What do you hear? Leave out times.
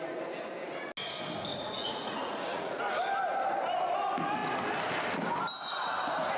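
Basketball bouncing on a hardwood gym floor during play, under a steady mix of spectators' and players' voices and shouts echoing in a large hall.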